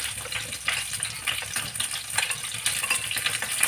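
Paneer cubes shallow-frying in oil, a steady crackling sizzle, with a steel spoon stirring a cornflour slurry in a ceramic bowl.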